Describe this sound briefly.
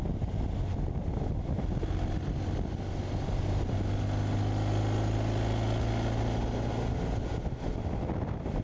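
Motorcycle engine running at road speed, with steady wind rush on the microphone.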